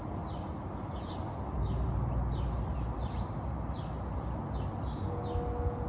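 A small bird chirping over and over, short falling chirps about two a second, over a steady low rumble of background noise. A brief steady tone sounds near the end.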